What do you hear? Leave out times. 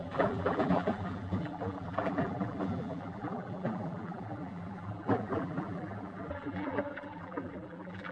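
Diesel engines of a CASE backhoe loader and a tractor running steadily.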